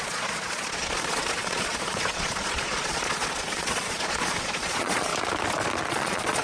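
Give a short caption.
Heavy rain falling in a steady hiss.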